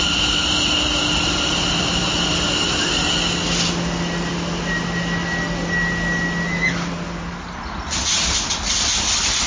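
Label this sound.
train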